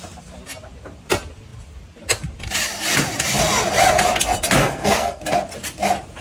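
Corded electric drill driving a screw through a galvanized corrugated steel roof sheet: a few sharp knocks, then a gritty whirring for several seconds as the screw bites into the metal, and a short whine of the drill near the end.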